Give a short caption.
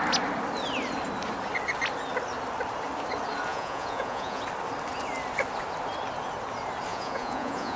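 California quail and sparrows feeding, with scattered short chirps and soft fowl-like clucking calls, a few sharp taps of beaks pecking seed off the wooden table, over a steady background rush.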